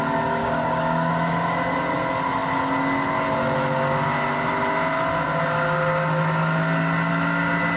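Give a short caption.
A Baldor 1 HP three-phase fan motor running on a VFD, turning a direct-drive fan wheel, with a loud whirring noise of many wavering, warbling tones. This is the noise of worn, failing motor bearings.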